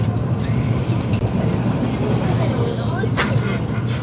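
Running noise of an Odakyu 30000 series EXE Romancecar heard inside the passenger cabin: a steady low rumble of the train moving along the track, with one sharp click near the end.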